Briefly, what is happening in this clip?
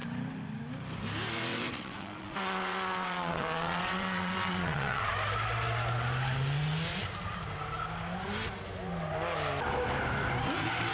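Drift cars sliding in tandem: engines revving up and down with the throttle over the squeal of spinning tyres.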